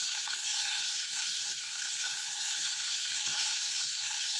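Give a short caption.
Paneer cubes sizzling in hot oil in a nonstick frying pan.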